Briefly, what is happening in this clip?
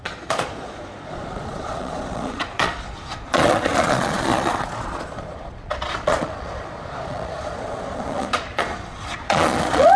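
Skateboard sounds on concrete.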